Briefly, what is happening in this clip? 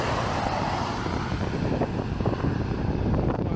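Twin-engine jet airliner passing low overhead on approach.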